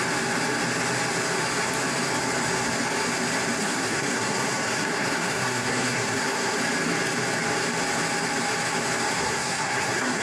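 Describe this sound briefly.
WEISS WBL290F bench lathe running with its spindle at about 440 rpm, turning a metal workpiece: a steady drone of motor and gearing with several steady whining tones.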